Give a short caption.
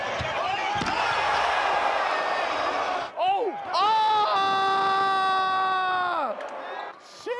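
A basketball dribbled on a hardwood court over arena crowd noise.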